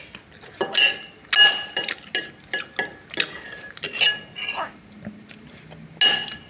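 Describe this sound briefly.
Metal cutlery clinking and scraping against a plate in short clattering bursts separated by quiet pauses, with chewing of crispy fried chicken and noodles between them.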